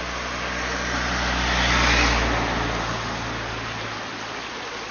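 A van drives past, its engine hum and tyre noise swelling to a peak about two seconds in and then fading away.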